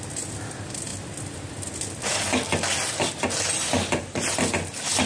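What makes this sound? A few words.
frying paratha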